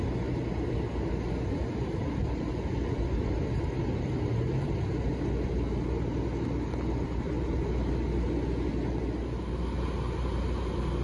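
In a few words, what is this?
truck engine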